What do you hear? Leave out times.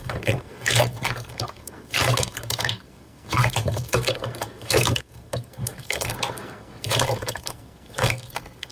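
Hands squeezing and pressing glossy slime.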